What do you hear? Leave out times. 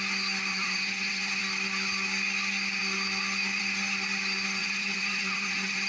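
Cuisinart countertop blender running at a steady speed, blending a fruit smoothie, its motor whine holding one even pitch.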